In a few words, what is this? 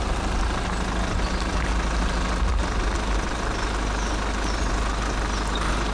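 water pump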